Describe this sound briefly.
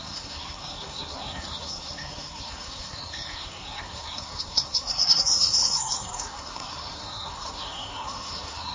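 Several small birds singing, with many overlapping warbled phrases.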